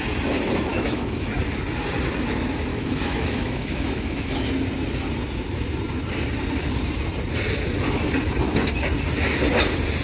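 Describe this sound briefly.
Freight wagons of a long goods train rolling past: a steady rumble and rattle, with wheels clattering over rail joints now and then and sharp metallic clanks.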